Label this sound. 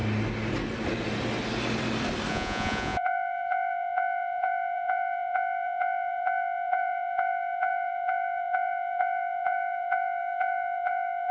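level crossing alarm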